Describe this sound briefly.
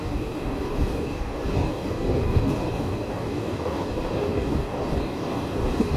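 Passenger train of old ICF coaches running at speed, heard from its open doorway: a steady running noise of wheels on the track.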